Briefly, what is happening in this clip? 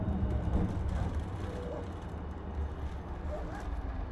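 Hiroshima Electric Railway streetcar slowing to a stop, heard from inside.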